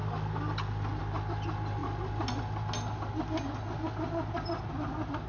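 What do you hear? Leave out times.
Komatsu mini bulldozer's diesel engine running steadily under load as it pushes soil.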